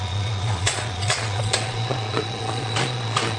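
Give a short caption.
Roller machine for battery plates running with a steady low hum, while pasted lead-acid plates and their paper sheets are fed through and handled, giving irregular clicks and taps.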